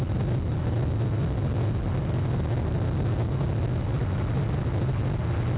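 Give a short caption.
A loud, steady low rumble of noise that does not change, with a faint high-pitched whine above it.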